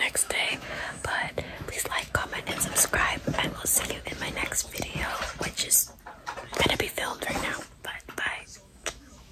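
A woman whispering close to the microphone, in short phrases with brief pauses.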